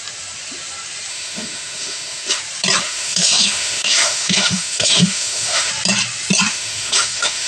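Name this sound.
stir-frying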